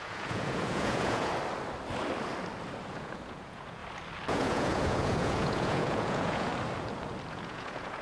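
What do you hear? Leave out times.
Small waves breaking on a shingle beach and drawing back.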